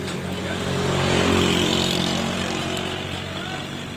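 A motor vehicle passing on the road, its engine swelling to a peak about one and a half seconds in and then fading.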